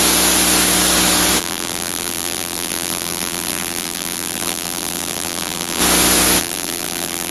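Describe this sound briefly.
Pressure washer jet spraying onto a soaked rug: a steady hiss of water spray over an even hum from the machine, unchanging throughout.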